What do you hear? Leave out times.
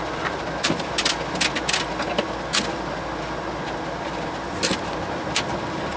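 A screwdriver backs the cover screws out of a metal power-supply chassis. Scattered sharp metallic clicks and scrapes come singly and in short clusters as the screws come loose and are set down on a wooden bench.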